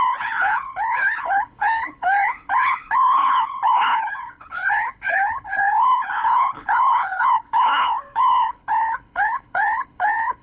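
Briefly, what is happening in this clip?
Young puppies howling. First a puppy gives long, drawn-out howls over a steady low hum.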